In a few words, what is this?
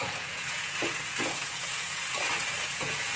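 stir-frying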